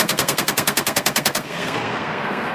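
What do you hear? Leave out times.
Machine guns, an M240 7.62 mm and an M2 .50-calibre Browning, firing short bursts and longer strings of rapid shots, each burst trailing off in echo.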